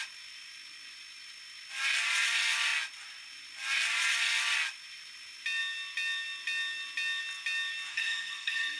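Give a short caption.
Sound system of a Bachmann Spectrum 4-8-2 Mountain model steam locomotive.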